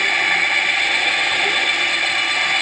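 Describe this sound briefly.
Steady motor hum of a vessel heard underwater, with several steady tones held throughout and a rushing noise that swells now and then.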